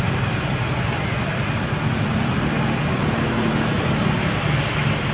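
Steady low rumble and hiss of outdoor background noise, even in level throughout.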